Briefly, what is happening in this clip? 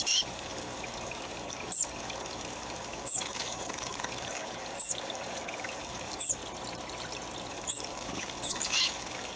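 Water trickling steadily into a shallow rock-lined bird pond.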